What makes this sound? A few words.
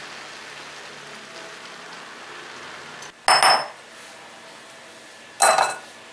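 kitchenware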